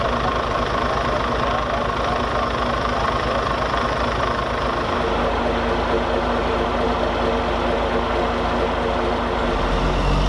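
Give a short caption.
Heavy diesel truck tractor hauling a lowbed trailer loaded with a tank, its engine working under load as it pulls away and drives off.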